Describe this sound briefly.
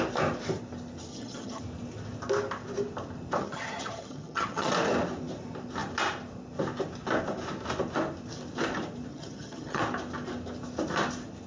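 Irregular knocks, clicks and rustles of gloved hands handling plastic and rubber parts at a car's radiator and hose, with a faint steady hum underneath.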